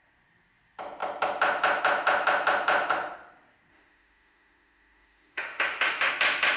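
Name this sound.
hand tool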